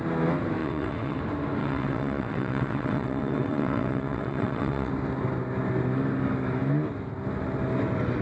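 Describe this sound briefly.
Snowmobile engine running under way, its pitch rising and falling as the throttle is opened and eased off.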